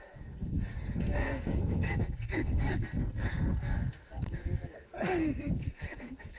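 Mountain bike descending a rough dirt trail: tyre rumble and wind buffeting the camera microphone, broken by many sharp rattles and clicks from the bike over bumps.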